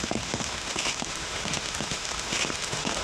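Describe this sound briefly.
Steady rain falling, with single drops ticking sharply and irregularly on a surface close to the microphone.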